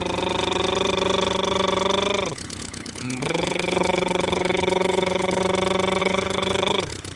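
A man's voice imitating a vehicle engine for a toy tractor: two long, steady droning notes, each bending up at the start and dropping away at the end, with a short break about two and a half seconds in.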